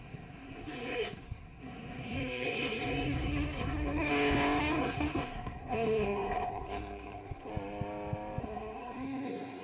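2011 Honda Odyssey minivan's V6 engine run hard uphill at full throttle, its pitch climbing and dropping back at each gear change, loudest as it passes about halfway through. The sound breaks off abruptly a few times between short takes.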